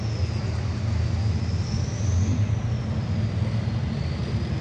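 Column of tanks and tracked armoured vehicles on the move: a steady low engine and track rumble, with a thin high whine that slowly rises and falls.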